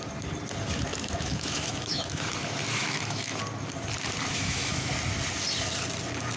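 Dry whole wheat grains poured from a plastic packet into a bowl: a steady patter of small grain clicks with the crinkle of the plastic bag.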